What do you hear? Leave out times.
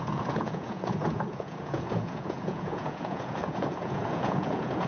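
Miniature steam train running, heard from one of its passenger carriages: a steady rumble of wheels on track with rapid clickety-clack over the rail joints. A single sharp knock stands out late on.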